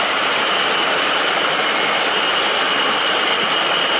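Mountain river water running over rocks: a steady, unbroken rushing hiss.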